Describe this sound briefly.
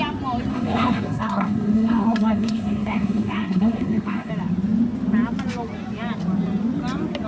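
People talking, with voices throughout, over a steady low background rumble.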